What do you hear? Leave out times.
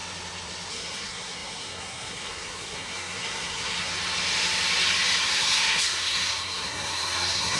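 Freight diesel locomotives, led by an EMD SD60 with a GE C44-9W behind it, working as they approach.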